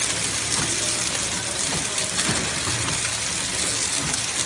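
PFM Hurricane horizontal flow-wrapping machine running, a steady mechanical whir over a constant low hum, with faint scattered clicks from its moving parts.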